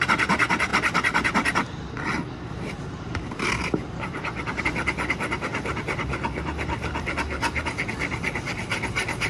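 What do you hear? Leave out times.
Acrylic paint being mixed on a paper-plate palette, the mixing tool scraping the plate in rapid back-and-forth strokes as magenta and blue are worked into violet.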